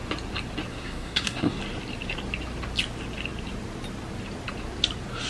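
A person chewing a crisp-fried beef birria taco: soft mouth sounds with scattered small crunches and clicks, a few sharper ones about a second in and again around two and a half and four and a half seconds in.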